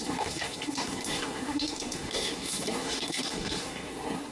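Whole cumin seeds and bay leaves sizzling in hot oil, with scattered sharp crackles and pops: the spices tempering in the oil.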